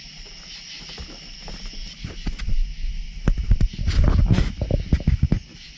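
Crickets chirping steadily. From about two seconds in there is a rising run of irregular footsteps and rustling knocks as someone walks over grass.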